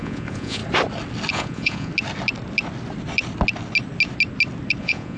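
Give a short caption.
A metal-detecting pinpointer probe beeping in a string of short, high, evenly pitched beeps as its tip is worked through a clod of dug soil: it is signalling metal in the plug.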